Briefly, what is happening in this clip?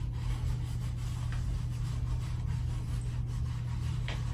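Tanning mitt rubbing fake tan onto a bare leg in repeated strokes, over a steady low hum.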